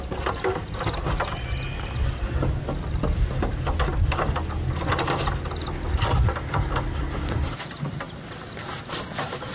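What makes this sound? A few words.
knocking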